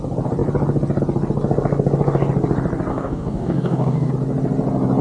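An engine droning steadily, its pitch stepping down slightly about three seconds in.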